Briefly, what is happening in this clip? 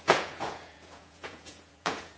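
Footsteps and heavy thuds on a concrete garage floor from a person moving through a burpee.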